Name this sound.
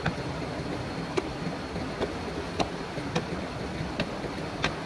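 chopping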